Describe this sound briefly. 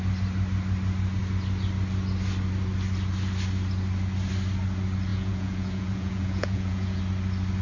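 A steady low hum, like a motor or electrical appliance running, with a few faint light clicks.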